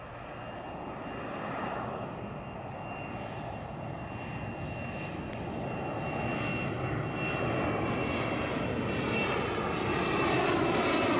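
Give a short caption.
Embraer E195 airliner climbing out after takeoff, its twin turbofan engines growing louder as it passes close overhead. A high fan whine slowly falls in pitch, over a rushing jet roar with a sweeping, phasing swoosh that dips and rises.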